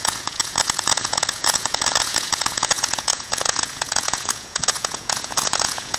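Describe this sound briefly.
Consumer ground-fountain fireworks spraying sparks with dense, rapid crackling.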